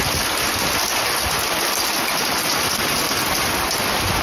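Steady rain falling: an even hiss with scattered small ticks of drops striking.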